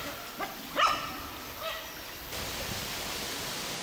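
A dog barking three times, with a short bark, then the loudest bark about a second in, then a fainter one near two seconds.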